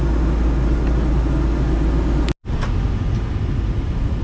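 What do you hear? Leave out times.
Jet airliner cabin noise in cruise: a loud, steady drone of the engines and the air rushing past the fuselage, heavy in the low end.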